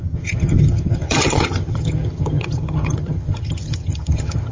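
Water splashing in a plastic tub as a small die-cast toy car is dunked and handled, with one loud splash about one and a half seconds in, over a low steady rumble.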